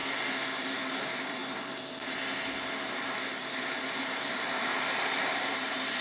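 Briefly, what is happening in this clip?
TIG welding arc on steel.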